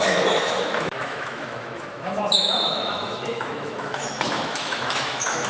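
Table tennis in a large sports hall: the ball clicking off bats and tables in rallies, with voices in the hall and a few short high-pitched squeaks.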